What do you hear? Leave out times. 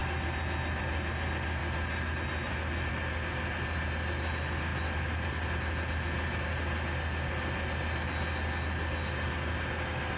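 Harrison Alpha 1550S CNC lathe's spindle running free at a steady speed, with a steady whine of several tones over a low hum from the headstock drive.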